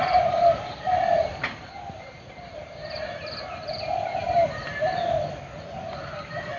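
Birds calling: a low call repeated again and again, dove-like cooing, with a few higher chirps over it. A brief rustle right at the start and a single click about one and a half seconds in.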